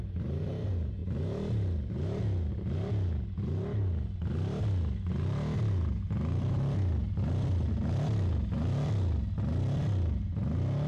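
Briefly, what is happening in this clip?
The 1978 Isle of Man TT-winning Ducati's 90-degree V-twin race engine being blipped over and over.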